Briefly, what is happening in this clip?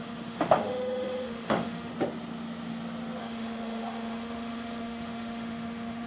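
Volvo EC160BLC excavator's diesel engine running steadily, with scattered knocks and clanks from its clearing bucket working brush and mud.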